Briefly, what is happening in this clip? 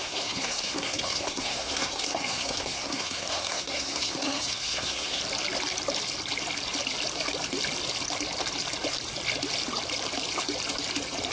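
Steady trickling and splashing of water into a garden pond from a pump outlet, with a few soft, low croaks of common frogs now and then.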